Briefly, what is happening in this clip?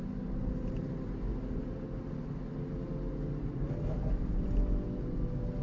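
Car interior noise while driving on a wet road: a steady low road-and-engine rumble.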